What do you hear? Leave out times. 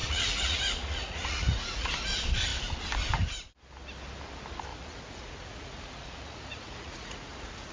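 Birds chirping outdoors over low thuds of footsteps and handling.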